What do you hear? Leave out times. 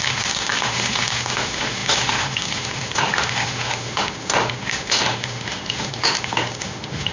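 Oil tempering (tadka) of mustard seeds, cumin and dried red chillies sizzling in a stainless steel saucepan while a metal spoon stirs and scrapes the pan.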